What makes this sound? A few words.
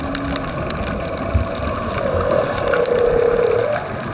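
scuba bubbles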